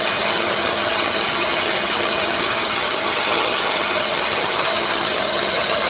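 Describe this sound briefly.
Honda Accord F22B1 2.2-litre VTEC four-cylinder engine idling steadily, just started and running fine after a head gasket replacement.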